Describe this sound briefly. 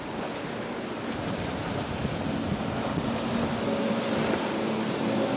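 Surf washing steadily, with wind buffeting the microphone.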